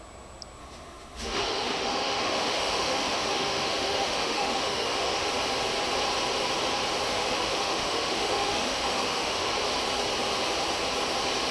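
Front-loading washing machine taking in water. About a second in, a loud steady hiss of water rushing into the machine starts suddenly, then cuts off with a click near the end, and softer knocks of the laundry in the drum follow.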